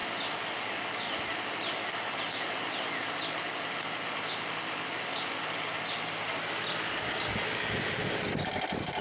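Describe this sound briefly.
Vintage Breezemaker box fan running on low speed, a steady rush of air.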